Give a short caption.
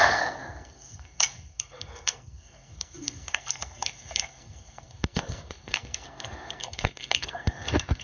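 Close-miked ASMR handling of a handgun: scattered small clicks, taps and crinkly rubbing noises, heard played back through a tablet's speaker.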